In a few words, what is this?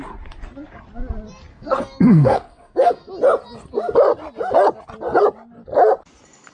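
dog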